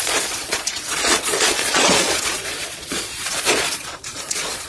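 A thin plastic carrier bag crinkling and rustling in irregular bursts as hands handle it and fold it over a kite frame.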